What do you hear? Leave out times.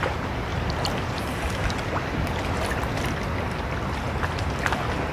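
Small water splashes and lapping against a boat, with scattered light ticks over a steady low rumble.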